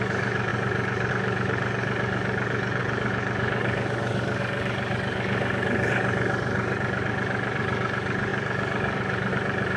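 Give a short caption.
Kioti DK6010 SE compact tractor's diesel engine running steadily, warmed up, as the tractor backs slowly down the trailer ramps on its hydrostatic drive.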